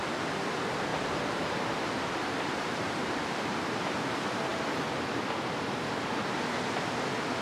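Turbulent water rushing steadily through a dam spillway's outflow, an even, unbroken wash of noise.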